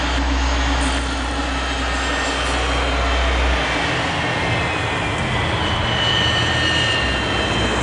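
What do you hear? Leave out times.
Jet aircraft engines running at high power for takeoff and climb: a loud, steady noise with faint gliding whine tones over a low rumble.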